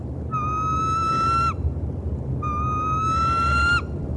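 Tree limbs rubbing together, letting out two long, high squeals that rise slightly in pitch and end abruptly, over a steady low rumble.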